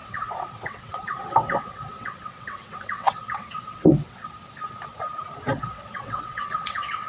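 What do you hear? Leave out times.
Water slapping and crackling around a small wooden boat.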